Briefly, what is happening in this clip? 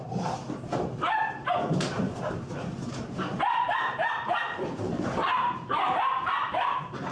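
Dogs barking in play, rapid barks in two long runs.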